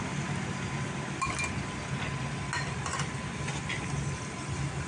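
Metal tongs clinking against a metal basin as jengkol pieces are stirred in liquid: a few sharp clinks, two about one and a half seconds in and two more about a second later, over a steady low background rumble.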